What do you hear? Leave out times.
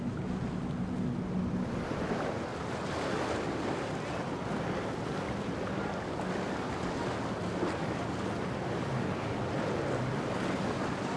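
Large powerboats running past at speed: a steady engine drone under the rush of spray and wake, with heavy wind noise on the microphone.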